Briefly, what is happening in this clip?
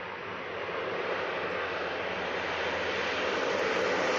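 Twin-engine amphibious firefighting plane flying low overhead.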